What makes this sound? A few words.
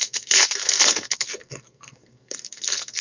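card pack wrapper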